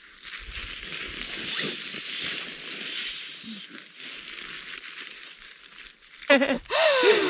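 A sleeping pad being blown up by mouth: a steady rush of breath into the valve, with some rustling of the pad's fabric. About six and a half seconds in come louder blowing noises that slide up and down in pitch.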